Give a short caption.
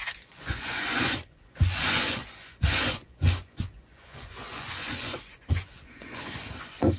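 Rustling and scraping of a filofax's stripped-down parts, card board and frayed fabric, being handled and slid over a wooden tabletop, in irregular short bursts.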